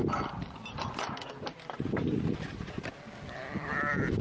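A flock of sheep with young lambs moving through long grass, with one wavering bleat about four seconds in.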